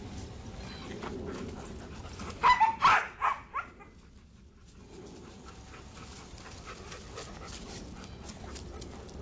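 A dog barks several times in quick succession about two and a half seconds in. Otherwise faint footsteps crunching on a gravel path.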